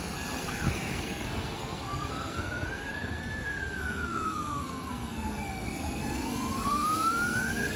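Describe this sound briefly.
Fire engine siren, first a brief fast yelp.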